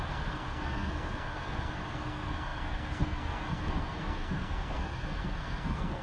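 Steady running noise inside a Swiss SBB InterRegio passenger coach travelling at speed: a continuous low rumble of the wheels on the rails, with a faint steady hum for a couple of seconds.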